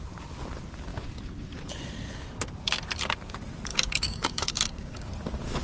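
Low wind rumble on the microphone, with a run of sharp clicks and crunches from about halfway to near the end: footsteps on rocky, gravelly ground.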